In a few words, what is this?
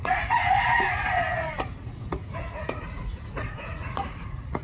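rooster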